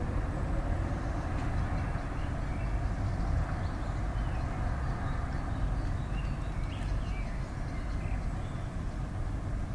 berhnard-nocht-str.16
5.30am jetlag, early spring